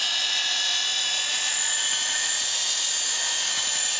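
Corded electric drill with a paddle mixer running at a steady speed in a bucket of cement-based stucco base coat: a high-pitched, even motor whine.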